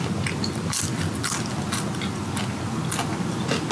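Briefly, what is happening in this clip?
Close-up biting, crunching and chewing of nacho chips: irregular sharp crunches.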